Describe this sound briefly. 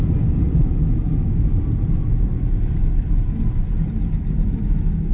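Boeing 777 airliner heard from inside the cabin as it rolls along the runway after landing: a loud, steady low rumble of engines and wheels.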